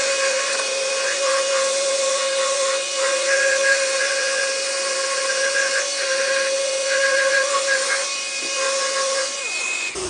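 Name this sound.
orbital sander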